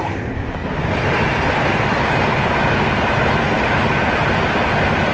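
A Class 91 InterCity 225 electric train passing at speed. A loud, steady rushing noise builds over the first second and then holds.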